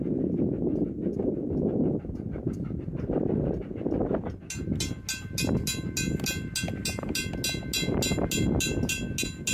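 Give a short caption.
Steam train approaching, a low uneven rumble.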